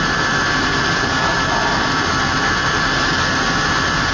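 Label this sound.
CNC mill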